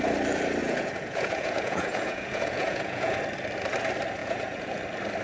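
Honda C90 step-through's small single-cylinder four-stroke engine running as the bike is ridden along a bumpy dirt track, with scattered rattles and knocks from the bike over the rough ground.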